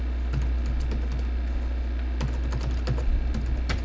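Computer keyboard typing: scattered, irregular keystrokes as a username and password are entered, with the sharpest click near the end, over a steady low hum.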